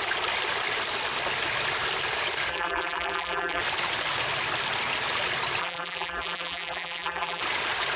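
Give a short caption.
Shallow creek water running over a sloping rock ledge and around stones: a steady, even rushing with little deep rumble.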